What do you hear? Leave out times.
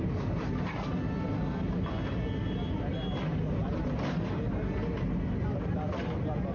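A backhoe excavator's diesel engine running steadily while its bucket breaks up concrete paving, with repeated sharp cracks and knocks of slab and rubble. Crowd voices can be heard.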